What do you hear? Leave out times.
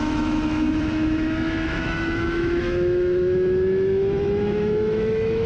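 Onboard sound of a Honda 600 supersport motorcycle's inline-four engine at racing revs, over heavy wind rush.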